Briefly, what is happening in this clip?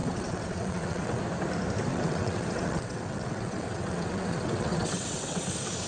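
Two Aster BR 86 live-steam Gauge 1 locomotives running double-headed with a goods train: steady steam hiss with the rumble of the wagons' wheels on the track.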